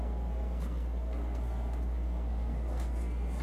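Steady low hum inside the passenger cabin of an electric commuter train standing at a platform, with a few faint clicks.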